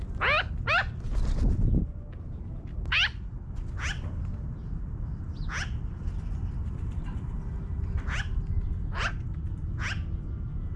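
Magpie calling: short, sharp calls that drop in pitch, a loud pair just after the start and then one roughly every second. A brief noisy rustle sounds between the first calls.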